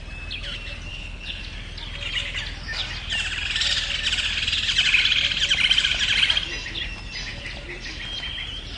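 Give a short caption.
Dawn chorus of bush birds: many birds chirping and calling over one another, with short steady whistled notes among them.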